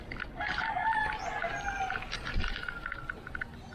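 A rooster crowing once, a single call lasting under two seconds, over light, evenly spaced clicks.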